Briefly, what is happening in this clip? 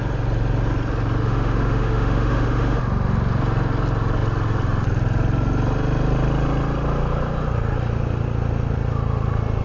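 Royal Enfield Hunter 350's single-cylinder engine running steadily under way as the motorcycle rides along a mountain road.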